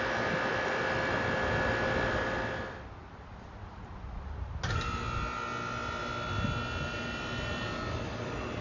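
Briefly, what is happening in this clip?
Outdoor air conditioner condensing unit starting up.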